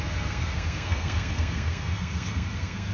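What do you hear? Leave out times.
Caterpillar off-highway haul truck's diesel engine idling steadily, a low rumble heard inside the cab, with a few faint clicks from things being handled.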